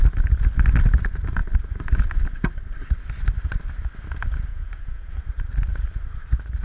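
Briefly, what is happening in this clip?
Wind buffeting the microphone.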